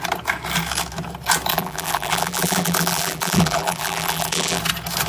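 Cracked boron carbide ceramic fragments of an enhanced SAPI armor plate clicking and crunching as they are picked and pried out of a bullet-damaged area by hand: rapid, irregular clicks with a sharper snap about four seconds in.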